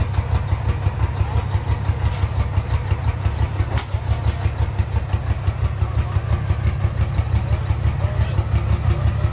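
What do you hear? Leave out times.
Big-rig pulling truck's diesel engine idling with a loud, deep, rapidly pulsing exhaust note as the truck creeps down off a trailer.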